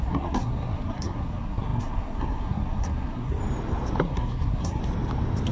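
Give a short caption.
Tennis balls struck by rackets and bouncing on a hard court during a doubles rally: scattered sharp knocks over a steady low outdoor rumble.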